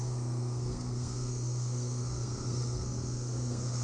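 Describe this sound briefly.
Boat engine running steadily at speed.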